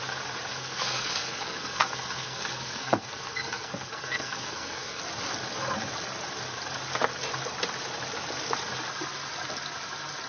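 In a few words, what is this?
boat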